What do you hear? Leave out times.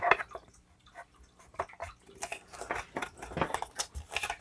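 Hard plastic marker storage trays being handled and fitted together: irregular clicks, knocks and light scrapes of plastic on plastic.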